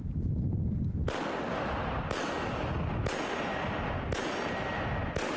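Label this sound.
pistol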